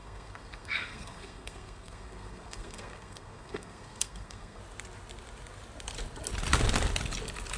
Sound effects > Animals
20250905 18h36 Gergueil - Birdfeeder A-B 1m DJI3
Subject : A A-B 1m wide recording of a bird-feeder in Gergueil. Mics were both about 1m away from feeder but up a tree where the birds hang out. Date YMD : 2025 September 05 around 18h36 Location : Gergueil 21410 Cote d'or France Hardware : DJI mic 3 A-B configuration, internal recording original. Weather : Little wind, some clouds nice temp but on the cold side. Processing : Synced trimmed and normalised in Audacity. Notes : They're eating sunflower seeds :) Tips : ITD stereo, not suited for speaker audio.
Cote-dor, 21410, flaps, MIC-3, picking, A-B, France, ITD